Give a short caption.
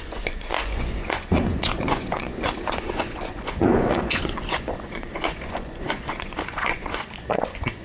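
A man chewing a large mouthful of puri and mutton curry close to the microphone, with many irregular sharp mouth clicks.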